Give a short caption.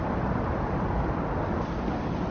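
Steady low rumble of background noise with no distinct events.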